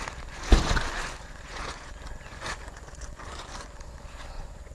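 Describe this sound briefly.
Plastic bag crinkling as it is handled, over a steady low rumble.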